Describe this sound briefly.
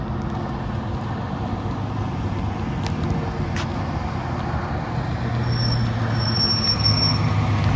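Lifted GMT800 Chevrolet Silverado pickup on 37-inch tyres driving up toward the microphone.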